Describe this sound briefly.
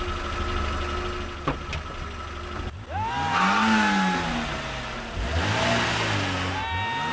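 Car engine idling.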